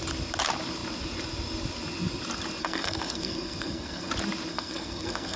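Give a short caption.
Water sloshing and splashing in a plastic basin as hands scrub a large crab, with a few sharp knocks.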